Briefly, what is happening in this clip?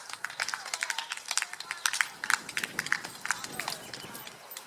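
Horse's hoofbeats on a sand arena under the murmur of people talking.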